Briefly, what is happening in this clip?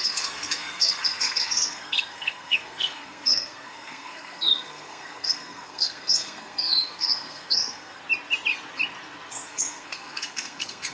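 Young male olive-backed sunbird singing: sharp, high chirps and quick little trills in lively bursts.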